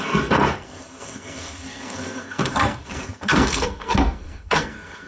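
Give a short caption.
Plastic HO scale model building pieces clattering and knocking against one another and the cardboard box as they are handled and lifted out.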